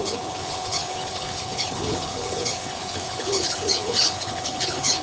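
Domestic pigeons cooing over and over in low, rolling coos, with a faint steady hum underneath. Short high chirps or ticks come in clusters in the second half.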